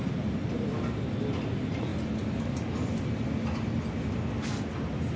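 Steady low mechanical rumble with a faint hum, broken by a few sharp metallic clicks from cable terminals being fastened on a welding machine.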